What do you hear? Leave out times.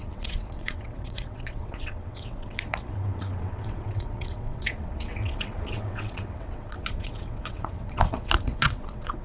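Shiba Inu chewing dried chicken jerky slices close to the microphone: a dense, irregular run of crunches and clicks.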